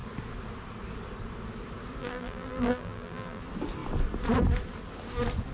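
Honeybees buzzing steadily around an opened beehive, with a louder, closer buzz about four seconds in as a bee comes at the microphone.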